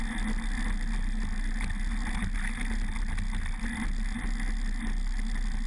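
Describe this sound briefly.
Loud, steady rumble of wind and vibration on a handlebar-mounted action camera while a mountain bike rolls its knobby tyres over a dirt and gravel track.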